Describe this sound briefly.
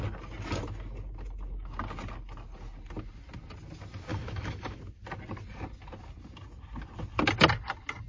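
Plastic wiring-harness connectors and cables being handled and plugged together behind a car dashboard: rustling with scattered clicks, and a louder run of clicks late on.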